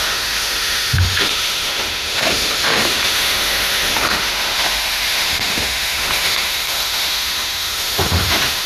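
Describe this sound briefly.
A large sheet of crumpled paper crinkling and rustling, and sliding across a wooden floor as it is pulled.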